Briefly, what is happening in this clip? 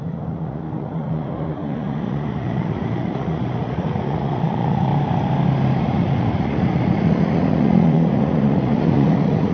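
Road traffic of motorcycles and cars passing around a roundabout.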